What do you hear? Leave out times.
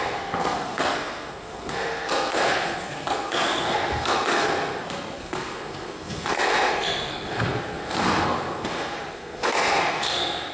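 Squash rally.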